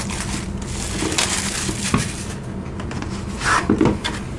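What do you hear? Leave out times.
Plastic shrink wrap being slit with a blade and torn off a sealed trading-card box, crinkling, with scattered sharp taps and clicks as the box is handled.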